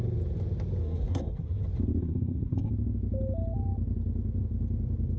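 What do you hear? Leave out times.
Turbocharged Polaris RZR side-by-side engine running at low trail speed, heard from inside the cab.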